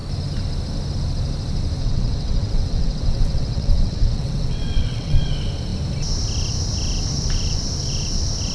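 Insects trilling in the woods: a steady high-pitched buzz that shifts abruptly about half a second in and again near the end, joined in the last few seconds by a regular chirp about twice a second, over a low rumble.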